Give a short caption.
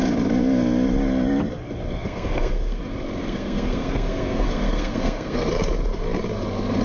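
KTM two-stroke dirt bike engine heard from on the bike, revving up and easing off over and over as the rider works the throttle along a twisting trail.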